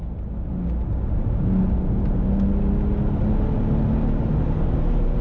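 2017 Porsche 911 GTS's twin-turbocharged flat-six pulling hard under acceleration. It gets louder about half a second in, then holds a steady note over a low rumble of wind and road noise.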